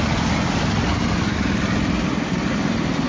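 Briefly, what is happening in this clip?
Small go-kart engines running steadily as karts drive around the track, a continuous low engine drone.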